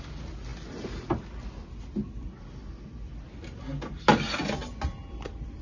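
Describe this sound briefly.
Stainless-steel waffle maker and its metal parts being handled: scattered light knocks and rattles.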